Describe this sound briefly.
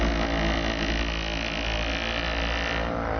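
Engines of a side-by-side UTV and a quad ATV running hard at high revs at a steady pitch as they climb through deep snow.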